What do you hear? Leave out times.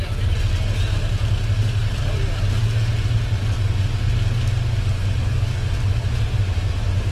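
Single-engine high-wing propeller plane's piston engine running.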